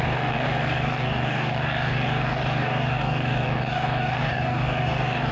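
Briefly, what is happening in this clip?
An engine running steadily at idle, a low even hum.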